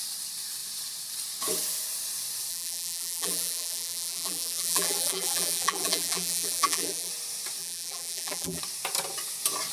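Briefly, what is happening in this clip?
Tomato pieces sizzling in hot oil in a pan, with a spatula scraping and clicking against the pan as they are stirred.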